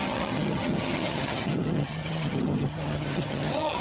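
Citroen C2 rally car heard from inside the cabin, its engine running at a steady high pitch while it drives on gravel, with several short louder bursts of low road noise as it goes over the rough surface. A brief shout comes right at the end.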